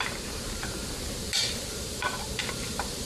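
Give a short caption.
Irregular metallic clicks and clinks of a steel snap ring being pried out of and worked in a Ford C6 forward clutch drum with a pick, steel on steel.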